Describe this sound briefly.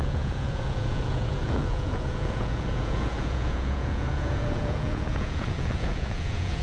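Motorcycle riding at speed, with heavy wind rumble on the camera microphone over the engine note. The engine's pitch rises and falls slowly as the rider opens and closes the throttle.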